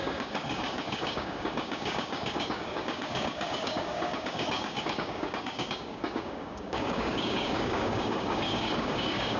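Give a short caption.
Odakyu Line trains running over a level crossing, wheels clattering over the rail joints, with the crossing's warning bell ringing.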